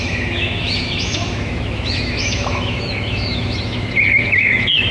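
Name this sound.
birds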